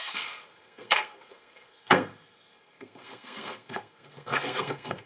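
A cordless screwdriver whirs as it backs out a screw, stopping about half a second in. Two sharp knocks follow, then the plastic housing of an electric shower rubs and scrapes against a wooden bench as it is handled.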